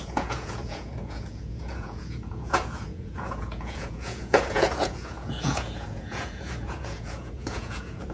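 Cardstock rubbing and crinkling softly as hands press and shape the panels of a paper cap, with a few short, sharper rustles about two and a half and four and a half seconds in.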